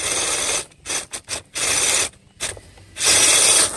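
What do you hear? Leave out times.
Small electric radio-controlled crawler truck driving over a gravel pile.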